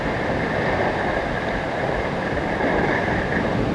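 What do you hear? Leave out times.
Wind blowing across the camera microphone.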